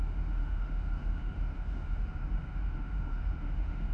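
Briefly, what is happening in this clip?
Boat engine running steadily, a loud low rumble with a steady whine over it, mixed with the rush of water.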